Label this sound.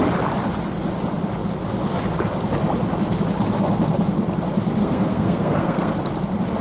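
cargo ship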